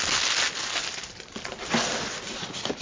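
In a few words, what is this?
plastic wrap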